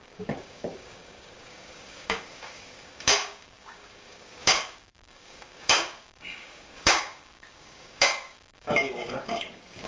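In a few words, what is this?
hammer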